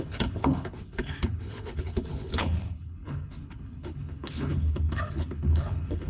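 Thin plywood chase cover being handled and fitted back into place in a plywood cabinet: wood rubbing and a string of light knocks and clicks, the sharpest about two and a half seconds in.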